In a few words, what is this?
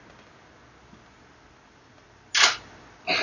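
camera shutter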